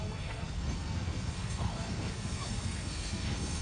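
Freight train's covered hopper and tank cars rolling past: a steady, loud rumble of steel wheels on the rails.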